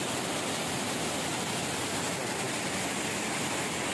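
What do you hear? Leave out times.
Steady rush of stream water flowing through a stone-lined channel.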